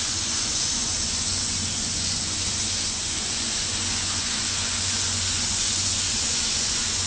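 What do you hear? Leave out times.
Steam locomotive hissing steam loudly and steadily over a low steady hum.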